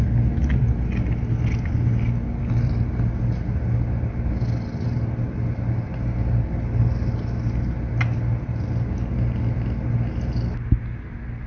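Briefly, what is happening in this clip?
Mother cat purring steadily and low while her newborn kittens nurse against her.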